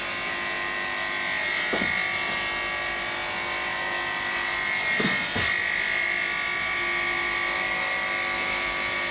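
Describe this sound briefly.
Electric pet grooming clippers fitted with a 16 mm metal guard comb, running with a steady high buzz as they shave a bichon frise's curly, unwashed coat.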